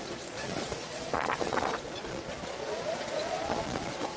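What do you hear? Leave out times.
Emergency vehicle siren wailing.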